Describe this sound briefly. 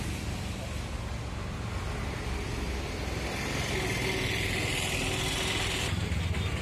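Outdoor roadside sound with vehicles: a continuous low engine and traffic rumble, with people talking in the background.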